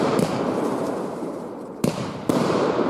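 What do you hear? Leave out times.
Aerial fireworks going off in quick succession.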